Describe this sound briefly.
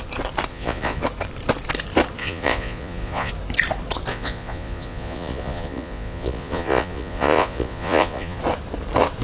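A person eating ayam geprek, crispy fried chicken with rice, by hand: frequent crunching bites and chewing.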